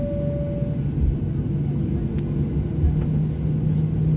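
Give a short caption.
Cabin rumble of a Boeing 737's jet engines heard from a window seat over the wing, with a steady hum that rises slightly in pitch as the plane taxis onto the runway.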